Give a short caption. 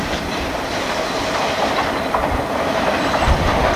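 A diesel locomotive hauling a merry-go-round coal train passes with a loud engine sound.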